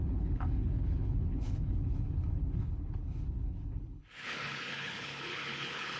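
Low, steady road rumble of a taxi driving. A little over three and a half seconds in it cuts abruptly to a quieter, steady outdoor hiss.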